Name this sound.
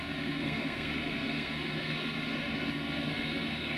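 steam locomotive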